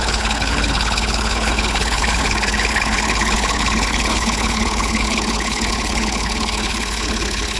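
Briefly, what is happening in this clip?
Farm tractor's diesel engine running steadily under load as it pulls a tine cultivator through the soil between crop rows.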